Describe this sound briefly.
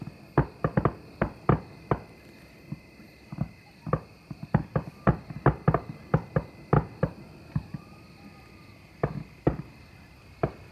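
Fireworks shells bursting in a string of sharp bangs.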